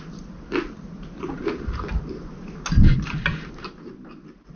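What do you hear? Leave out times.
Close-miked eating sounds: wet chewing and mouth clicks while eating chicken curry, rice and fried plantain, with a fork clicking and scraping on a plate.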